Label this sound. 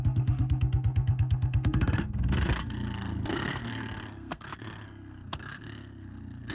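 motorcycle engine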